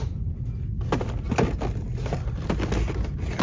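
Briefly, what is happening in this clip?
Boxed action figures with plastic windows being flipped through on store peg hooks: the packaging crinkles and knocks, with several sharp clacks.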